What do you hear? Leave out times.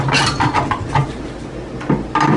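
Screwdriver working the metal screws of a CPU heatsink inside a desktop PC case: clusters of quick metallic clicks and scrapes.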